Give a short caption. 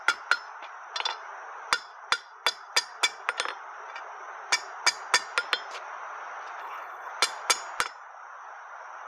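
Blacksmith's hand hammer striking a red-hot 1/2-inch square steel bar on an anvil, forging a dinner bell's clanker.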